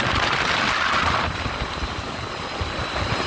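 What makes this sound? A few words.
cooling tower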